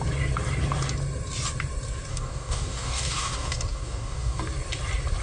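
Silicone spatula stirring a sugar, butter and cinnamon syrup in a pot: soft liquid swishing with scattered light clicks of the spatula, over a steady low hum.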